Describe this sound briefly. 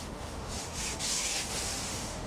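Carbon match-fishing pole being shipped out, its length sliding and rubbing along as it is pushed out over the water.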